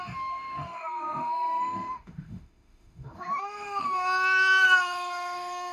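A cat yowling in two long, steady-pitched cries. The first breaks off about two seconds in, and after a second's pause the second begins.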